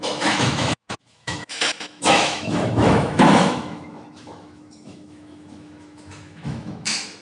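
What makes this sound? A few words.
call noise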